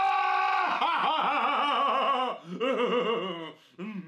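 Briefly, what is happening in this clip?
A man's loud, exaggerated laughter.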